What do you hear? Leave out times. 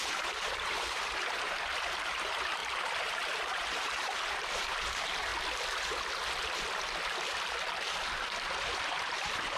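Stream water rushing steadily, an even wash of flowing water.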